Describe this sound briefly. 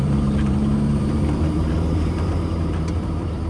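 Off-road 4x4's engine running steadily as it drives along a dirt track, picked up close by a camera mounted on the hood, with tyre and wind noise.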